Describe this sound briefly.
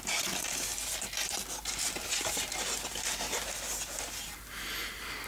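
A cardboard product box being opened by hand: the lid flap scraping and the packing rustling and crinkling, with scattered light clicks and taps, as the wrapped radio is slid out.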